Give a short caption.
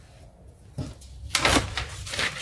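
Sheets of paper being handled and slid across a tabletop.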